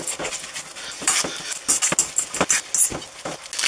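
A metal spoon scraping and clinking against a stainless steel mixing bowl as mashed banana and rolled oats are stirred together, in irregular short knocks.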